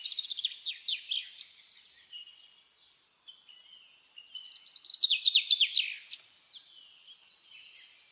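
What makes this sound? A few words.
bird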